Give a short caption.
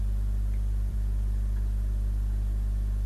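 Steady low hum with a few faint mouse clicks now and then.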